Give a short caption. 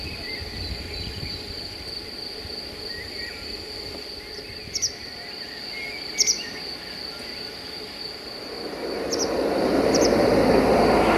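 Insects trilling in a steady, high, pulsing tone, with a few short sharp bird calls.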